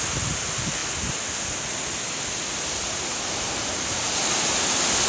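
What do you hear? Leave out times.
Small sea waves breaking and washing up a sandy beach in a steady surf hiss, with occasional low rumbles of wind on the microphone.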